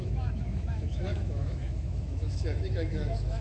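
Indistinct talk of people nearby over a steady low rumble.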